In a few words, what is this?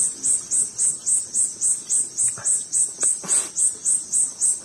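insect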